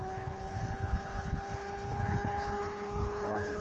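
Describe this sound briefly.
Electric radio-control model warplane flying overhead: its motor and propeller give a steady buzzing whine that slowly sinks in pitch.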